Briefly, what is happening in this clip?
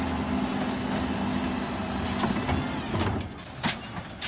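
Natural-gas automated side-loader garbage truck working its lifting arm: the engine runs, with two stretches of steady hydraulic whine as the arm lifts and tips the bins, and several sharp clanks and bangs as the carts knock against the arm and hopper.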